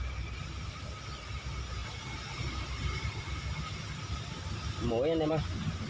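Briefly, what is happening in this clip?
Handling noises from a wire-mesh snake trap and a cloth bag: scattered clicks and rattles of the wire.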